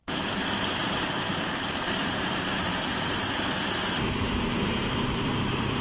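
Steady, loud jet-turbine noise from aircraft on an airfield, starting suddenly just after the beginning and shifting abruptly in tone about four seconds in.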